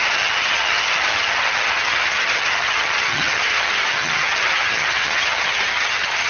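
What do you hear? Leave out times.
Studio audience applauding, a dense, steady clapping.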